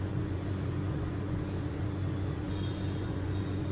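Steady low hum with a faint constant tone over an even background hiss, unchanging throughout.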